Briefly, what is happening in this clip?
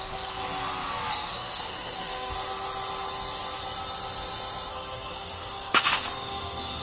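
Small electric pressure washer running.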